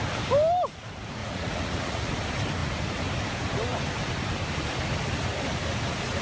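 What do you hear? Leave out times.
Steady, loud rush of muddy floodwater released by a dam collapse, a torrent carrying debris across the valley floor.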